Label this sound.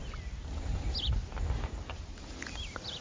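fish splash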